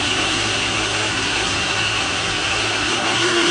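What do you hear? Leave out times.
Isuzu water tanker truck's pump running as its roof water cannon sprays a jet of water.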